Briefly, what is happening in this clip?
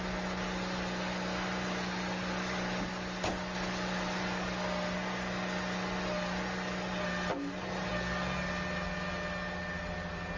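A toy tractor's motor running with a steady drone.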